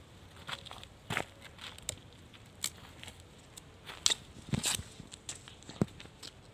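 Dry outer sheaths being torn and peeled by hand off a freshly cut bamboo shoot: scattered sharp snaps and crackles, a few seconds apart.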